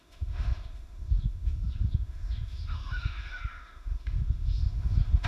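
Wind buffeting the microphone in uneven low rumbles, with birds chirping in short repeated calls. A longer falling call comes about two and a half seconds in.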